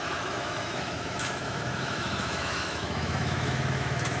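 Steady street traffic noise, with a low engine hum swelling about three seconds in, and a couple of light clinks of a steel spatula against a steel frying pan.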